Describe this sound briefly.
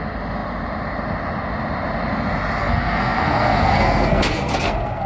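Lorries and cars passing at speed.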